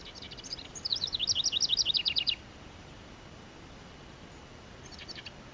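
House wren singing: a few soft high notes build into a loud, rapid trill of falling notes lasting about a second and a half, and a short, fainter phrase follows near the end.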